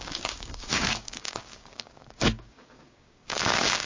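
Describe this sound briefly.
Hands kneading, folding and squeezing a glossy slime flecked with gold bits, giving loud, irregular crackling and popping in quick bursts.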